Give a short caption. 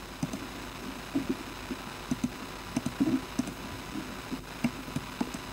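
Irregular soft clicks of a computer mouse, a dozen or so.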